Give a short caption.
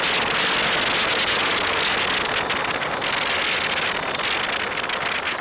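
Wind rushing loudly over the microphone of a bike-mounted camera while riding.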